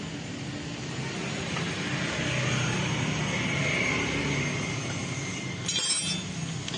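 A steady rumble that swells and then fades, with a sharp metallic clink about five and a half seconds in as a metal hand tool strikes the scooter's exposed engine parts.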